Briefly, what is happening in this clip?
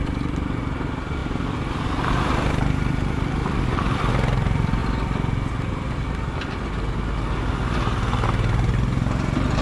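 Motorcycle engine running steadily over a rough, broken road.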